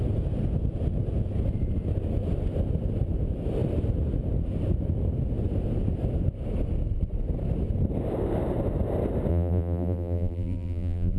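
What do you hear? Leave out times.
Adventure motorcycle riding over dirt, its engine running steadily under a constant rush of wind on the microphone.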